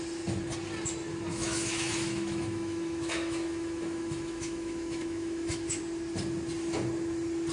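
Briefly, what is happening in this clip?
Given-bag doypack packing machine running.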